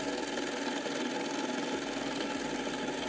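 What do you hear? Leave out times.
Electric ice shaver running and shaving ice into a bowl: a steady motor hum under dense shaving noise, in two runs.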